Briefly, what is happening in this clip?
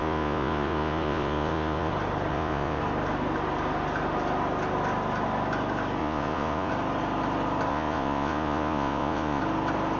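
Charcoal briquette extruder and conveyor machinery running steadily, a continuous motor hum with several held tones.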